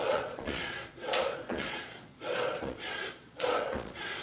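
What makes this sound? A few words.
heavy breathing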